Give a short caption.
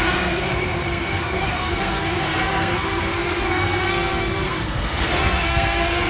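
Small quadcopter drone's propellers buzzing steadily in flight as it is brought down to land.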